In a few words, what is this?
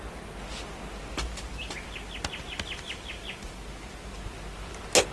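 clicks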